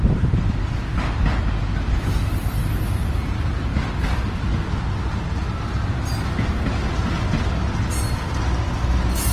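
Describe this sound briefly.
Freight cars of a Florida East Coast Railway intermodal train, flatcars carrying highway trailers and containers, rolling past with a steady heavy rumble. Short high-pitched wheel squeals come and go over the rumble.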